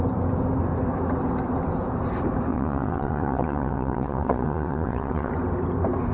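Small outboard motor running steadily, a low even hum, with a few faint clicks over it.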